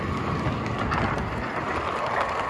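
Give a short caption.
Model train running along the layout track, a steady rolling rumble of wheels and motor with faint clicks.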